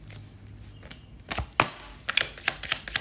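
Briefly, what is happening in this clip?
A deck of tarot cards being shuffled by hand: long runs of rapid soft clicks and flicks as the cards slide and tap together, with a few short pauses between bouts.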